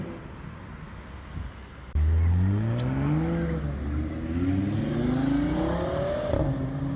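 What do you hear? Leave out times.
Car engines accelerating hard past one after another. Each revs up in rising sweeps that break off and climb again as it shifts up through the gears.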